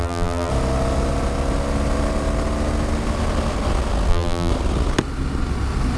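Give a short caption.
BMW R1200GS Adventure's boxer-twin engine under way, its note rising as the bike accelerates.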